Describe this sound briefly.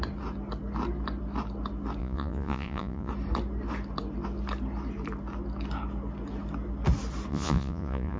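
Sweets being chewed: a steady run of small crunches.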